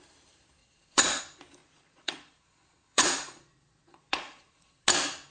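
Steel hammer of a Mastercraft drill impact-wrench adapter, turned slowly by hand, snapping down onto the output shaft each time it slips past the edge and the compressed spring drives it down: five sharp clacks about a second apart, each ringing briefly.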